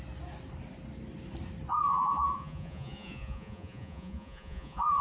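Eight-month-old zebra dove (perkutut) cooing: two short phrases of quick pulsed coos, about three seconds apart, the second running into the end.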